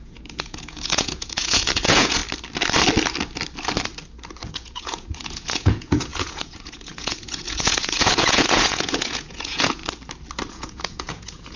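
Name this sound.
card pack wrapper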